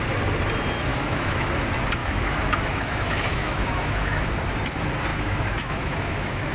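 Steady background machinery noise of a garment factory floor: an even low rumble with a hiss above it, without change throughout.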